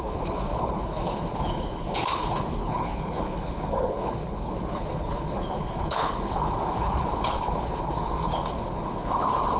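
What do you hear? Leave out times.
A racquetball smacking hard off racquet and walls.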